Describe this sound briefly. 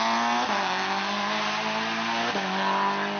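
Renault Clio rally car braking into a hairpin.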